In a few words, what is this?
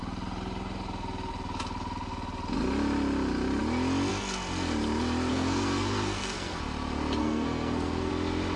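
motorcycle engine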